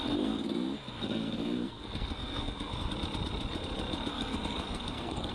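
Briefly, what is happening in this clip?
2018 Husqvarna TX300 two-stroke dirt bike engine running under way on the trail. The throttle is chopped and opened again a few times, so the revs dip and climb back up.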